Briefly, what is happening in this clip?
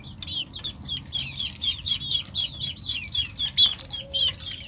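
Ducklings peeping: fast, continuous runs of short high-pitched peeps that break off briefly now and then.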